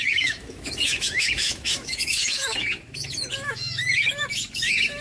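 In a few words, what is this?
lovebird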